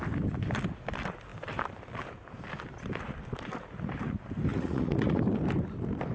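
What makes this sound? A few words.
footsteps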